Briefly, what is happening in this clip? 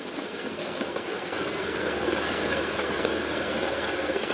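Side-by-side utility vehicle driving slowly over a rough dirt track, its engine running with a low hum and its body clattering and rattling over the bumps.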